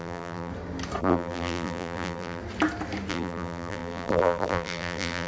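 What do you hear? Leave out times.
Knocks and clatter of a chef's knife and cooked lobster halves handled on a wooden cutting board: a few separate knocks.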